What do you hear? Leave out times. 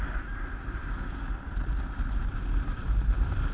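Airflow rushing and buffeting over the microphone of a paraglider pilot's camera in flight, a steady rumble that swells and eases with gusts. A few faint series of short beeps sound now and then.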